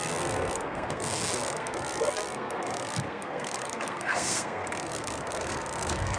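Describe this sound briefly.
Fly reel's click-and-pawl drag ratcheting in an uneven run of rapid clicks as a hooked Atlantic salmon is played on the line.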